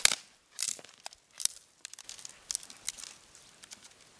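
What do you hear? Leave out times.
Dry twigs and branches being snapped and laid onto a fire pit.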